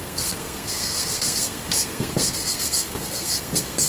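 Felt-tip marker writing on a whiteboard: faint scratching in short, irregular strokes as a word is written out letter by letter.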